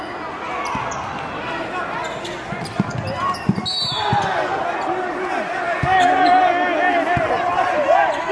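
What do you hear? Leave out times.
Many voices talking and shouting over one another in a large gym.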